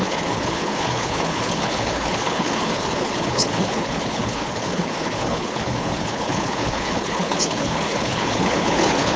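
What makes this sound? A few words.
snowfall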